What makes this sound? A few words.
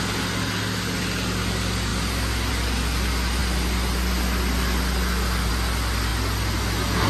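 floor cleaning machine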